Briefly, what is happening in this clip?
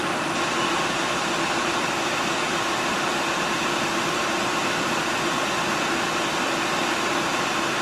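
Steady running noise inside a diesel train's passenger cabin on the move: an even hiss with a low steady hum that stays unchanged throughout.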